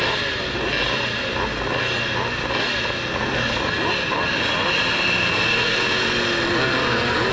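A line of vintage motocross bikes, including the rider's own 1974 Maico 440 two-stroke, revving at the starting line, engine pitches rising and falling. In the second half the pack launches off the line at full throttle and the engine sound gets louder.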